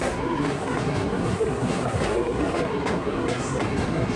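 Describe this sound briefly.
Bombardier R179 subway train running past on elevated track: a steady rumble with the wheels clicking rapidly over rail joints and a faint, steady high tone.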